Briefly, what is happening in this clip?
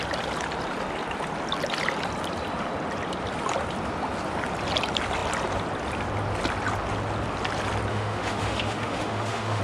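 River current rushing around a wader's hands, with small splashes and drips as a steelhead is held in the water for release.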